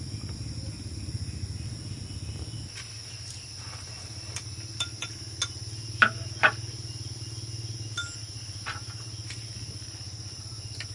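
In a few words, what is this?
cricket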